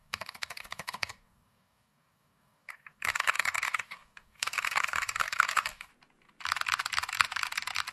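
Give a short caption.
Mechanical keyboard with SKCM Orange Alps switches on an aluminium plate, fitted with Apple AEK keycaps, being typed on.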